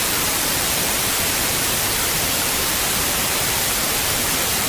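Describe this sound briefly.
Steady white noise: an even, unchanging hiss, played as a sleep aid for a newborn baby.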